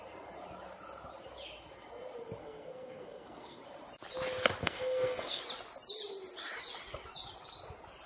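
Wild birds chirping and whistling, with short low cooing calls, likely from a dove. The sound gets abruptly louder about four seconds in.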